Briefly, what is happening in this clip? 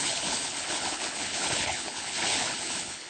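Clear plastic bag packaging crinkling and rustling as it is pulled open and handled.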